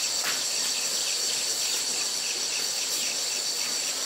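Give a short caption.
Insects chirring in a steady, high-pitched, pulsing drone.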